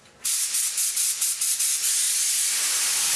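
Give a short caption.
Compressed-air spray gun spraying primer.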